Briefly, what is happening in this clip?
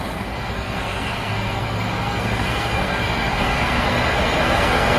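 EWS Class 66 diesel locomotive approaching, its EMD two-stroke V12 engine giving a steady low hum that grows louder as it nears.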